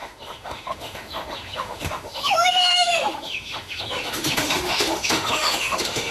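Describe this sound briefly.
Domestic hens clucking and calling in short, irregular bursts.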